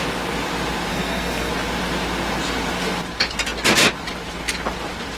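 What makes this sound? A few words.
handling noise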